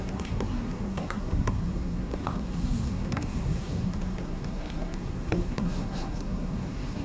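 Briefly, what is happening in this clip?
Sparse, irregular clicking of computer keys at a desk while working in software, over a faint steady low hum.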